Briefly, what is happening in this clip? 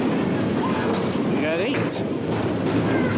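Candlepin bowling alley din: a ball rolling down a wooden lane and pins being knocked, with a few sharp knocks, over a steady loud hubbub of voices and machinery.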